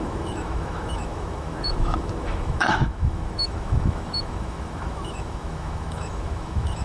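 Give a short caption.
Handheld compact camera's microphone picking up low wind rumble and handling noise.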